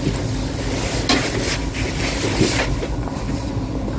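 Steady low hum inside a passenger train's door vestibule, with two sharp clicks a little over a second apart.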